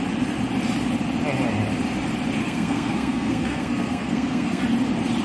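Steady room noise with faint, indistinct voices in the background.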